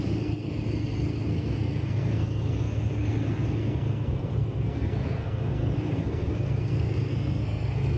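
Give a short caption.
Tracked hydraulic excavator's diesel engine running steadily.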